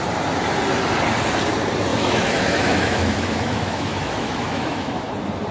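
Steady hiss of street traffic noise, swelling for a second or two midway as a vehicle passes.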